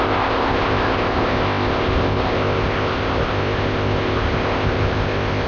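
Steady wash of rough sea surf mixed with wind rumbling on the microphone.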